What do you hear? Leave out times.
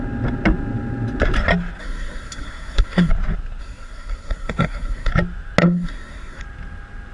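Boeing 737 cockpit during taxi.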